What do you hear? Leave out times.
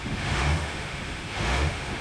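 Diesel super stock pulling tractor's engine running loud.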